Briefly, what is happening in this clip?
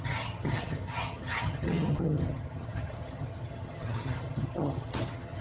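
Grooming brush being drawn through a wet puppy's tightly knotted coat.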